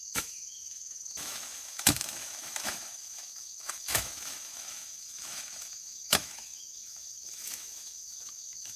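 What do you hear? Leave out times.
Steady, high-pitched insect chorus, with irregular sharp knocks and a few short spells of rustling scattered through it; the knocks are the loudest sounds.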